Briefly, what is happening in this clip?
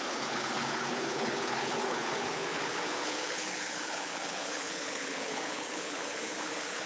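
A field of Tour-type modified race cars running at racing speed on a short oval, their V8 engines blending into a steady din.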